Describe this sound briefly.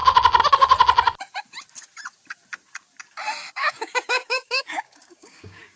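Two girls laughing.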